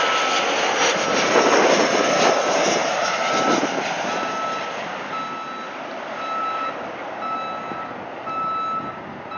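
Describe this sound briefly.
Jet airliners landing, their engines making a steady, loud rushing noise.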